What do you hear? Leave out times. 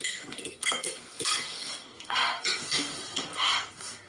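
Forks scraping and clinking on ceramic plates, and chopsticks tapping in a bowl, as noodles are eaten: a string of short, irregular clinks and scrapes.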